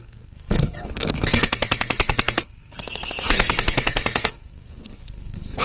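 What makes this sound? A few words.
airsoft gun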